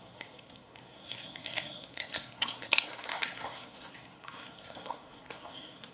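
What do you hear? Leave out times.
A bully-breed dog biting and chewing juicy pineapple: wet, crunchy chewing with scattered clicks.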